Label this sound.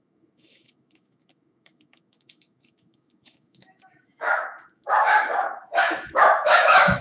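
dog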